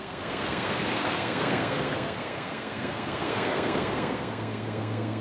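Rough seawater churning and washing, a steady rush that swells twice. A low steady hum comes in near the end.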